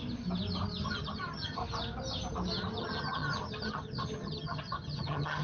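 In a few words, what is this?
chickens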